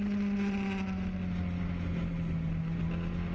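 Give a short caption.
Sport motorcycle engine heard onboard at track speed, its revs rising and falling slowly as the bike accelerates and slows through the corners, over a steady rush of wind on the microphone.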